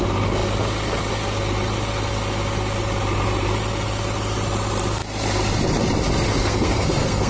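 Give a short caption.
Diesel tractor engines running with a steady low drone.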